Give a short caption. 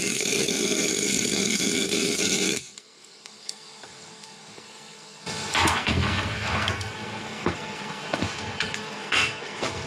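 Electric arc welding: two steady, crackling weld runs laid inside the steel outer race of a tapered roller bearing.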